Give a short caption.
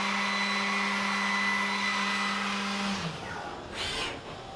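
A HORKOS NJ60 vertical machining center face-milling a metal block: after a faint hum.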